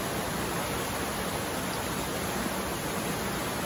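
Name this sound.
stream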